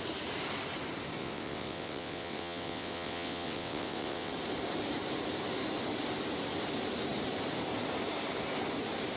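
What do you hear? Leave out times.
Ocean surf breaking and washing among rocks.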